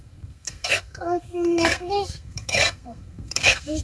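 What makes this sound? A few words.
pan scraping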